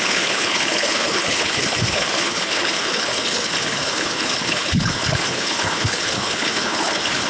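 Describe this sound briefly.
Small stream of water trickling and splashing steadily over stones beneath a fringe of ice.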